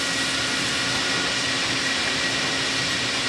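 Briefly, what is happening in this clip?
Tunnelling machine's boom-mounted rotary cutter head grinding into rock, a steady grinding noise with a constant high whine running through it.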